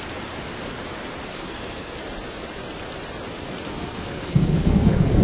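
Steady hiss of rain, with a low rumble of thunder rolling in about four and a half seconds in and growing loudest near the end.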